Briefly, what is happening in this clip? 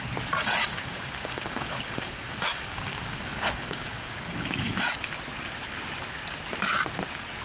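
Food frying with a steady sizzle in a steel wok over a wood fire, with small clicks as it is stirred.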